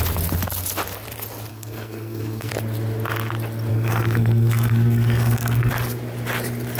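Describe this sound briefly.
Footsteps crunching on a dry dirt trail, with many short scuffs and crackles of feet on dry ground and brush. Under them a low hum glides up and down in pitch several times.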